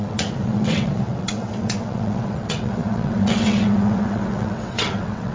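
Metal grilling tongs clicking shut and tapping the steel cooking grate of a Weber kettle grill as chicken pieces are picked up and turned: about seven short, sharp clicks, unevenly spaced.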